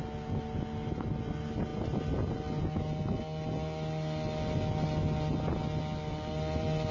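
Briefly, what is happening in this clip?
A small boat's outboard motor running steadily under way. Its pitch rises and falls only slightly.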